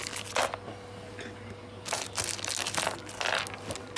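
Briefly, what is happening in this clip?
Clear plastic bag crinkling and rustling in short irregular bursts as soldering iron tips are unpacked.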